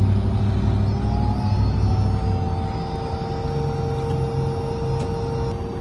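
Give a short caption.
DC fast charger running as a charging session starts.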